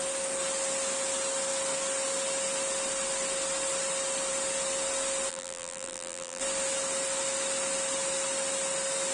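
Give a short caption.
Electric air pump inflating an inflatable boat's tube through a hose.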